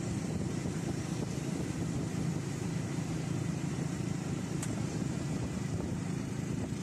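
Steady low rumble of a vehicle driving along a road: engine and tyre noise.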